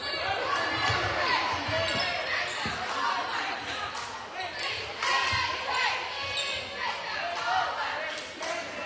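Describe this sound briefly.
Gym sounds at a basketball game: a basketball bouncing on the hardwood floor among crowd voices.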